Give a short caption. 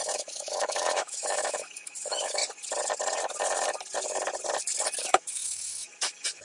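Folded 240-grit sandpaper rubbed back and forth along a carved groove in a wooden strip, making a dry scraping hiss in short repeated strokes, with a couple of sharp clicks.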